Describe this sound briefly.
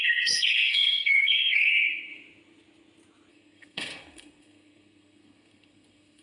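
Greater green leafbird (cucak ijo) singing.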